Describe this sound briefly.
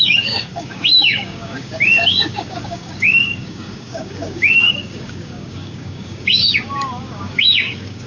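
A sheepdog handler's whistle.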